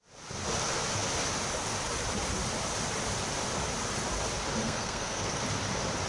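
Steady wash of splashing from many swimmers doing front crawl laps in an indoor pool.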